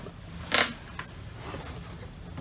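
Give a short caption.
A cardboard box and its paper packaging being handled and shifted.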